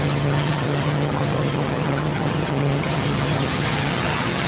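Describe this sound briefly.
Inflatable motorboat under way: a steady low motor hum beneath the rush of water along the hull and wind buffeting the microphone.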